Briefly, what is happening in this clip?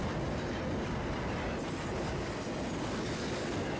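Double-stack intermodal freight train's loaded well cars rolling past close by: a loud, steady rattle of steel wheels on the rail, with clicks at intervals.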